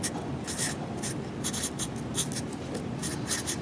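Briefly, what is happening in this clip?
Felt-tip permanent marker (Sharpie Industrial) writing on paper: a rapid series of short strokes as a word is written out.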